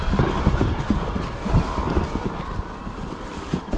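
Footfalls: a quick, uneven run of soft thuds, about three a second, over a steady background hiss.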